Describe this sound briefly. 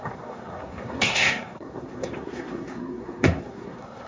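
Thick curry bubbling at a boil in a metal pot, with a steel ladle stirring through it and knocking against the pot's side several times.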